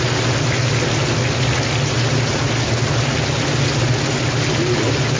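Heavy rain falling steadily, splashing on a plastic barrel lid.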